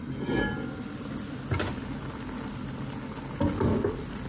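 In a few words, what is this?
pot lid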